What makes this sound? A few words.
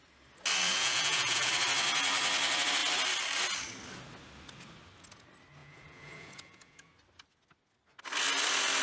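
jigsaw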